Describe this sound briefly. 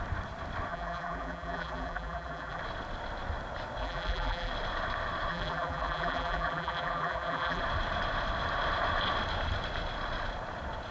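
Bicycle rolling downhill over a road of perforated concrete slabs: a steady rough rumble and rattle of tyres and bike.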